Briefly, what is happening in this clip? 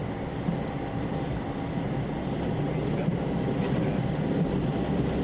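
Steady running noise heard inside the passenger car of a Super Hakuto limited express, a Chizu Express HOT7000-series diesel railcar, as it travels along the line. A dense rumble of wheels on rail carries a few held tones from the running gear.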